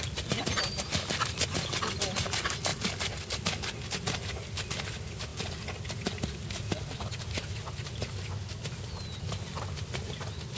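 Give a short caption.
Hoofbeats of a horse moving under a rider on sand arena footing.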